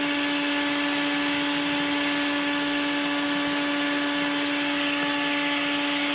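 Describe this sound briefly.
Bee vacuum running steadily, sucking live honeybees up through its hose: a constant motor hum at one even pitch over a rush of air.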